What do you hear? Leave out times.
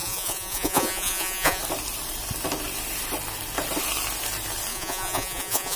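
Steel ladle stirring palak paneer in a metal pan, with scattered scrapes and knocks of the ladle against the pan.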